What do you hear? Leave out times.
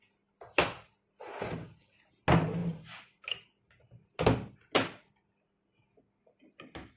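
Plastic Fuji CR cassette being handled and knocked against a wooden desk.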